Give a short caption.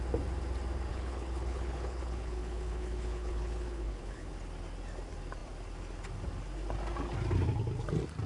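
Safari vehicle driving on a sandy bush track.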